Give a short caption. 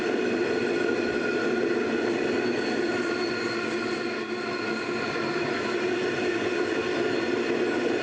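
Iron ore wagons rolling past at speed: a loud, steady rolling noise of steel wheels on rail, with a steady whine of several tones over it.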